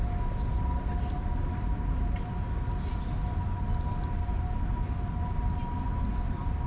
大安森林公園, 大安區, Taiwan - in the Park
in the Park, Traffic Sound